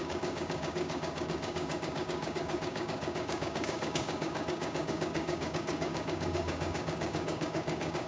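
CNY E900 portable embroidery machine stitching a design, its needle going at a fast, even, steady rhythm. It is running smoothly in a test stitch-out, with no trouble.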